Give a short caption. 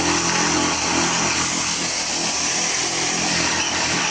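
Tornador air-powered cleaning gun spraying a mix of compressed air, warm water and car shampoo at an alloy wheel.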